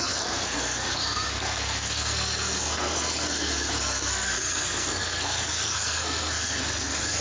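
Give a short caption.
A pack of electric RC short-course trucks racing on a dirt oval: their motors' high whine rises and falls as they pass, over the hiss of tyres on dirt.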